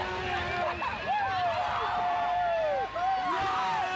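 Excited voices cheering with long, drawn-out shouts that swell and bend in pitch, over a background of crowd noise.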